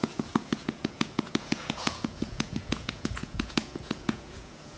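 A hand patting a 4-week-old French bulldog puppy's back in quick, even pats, about six a second, which stop about a second before the end. The pats burp the puppy after its feed of puppy mush.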